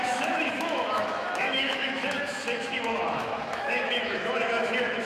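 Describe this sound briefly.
A man's voice talking continuously over the sounds of a basketball game in an arena, with a ball bouncing on the hardwood court.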